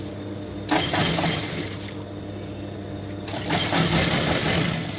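JACK industrial lockstitch sewing machine stitching in three short runs, with the motor's steady hum between them.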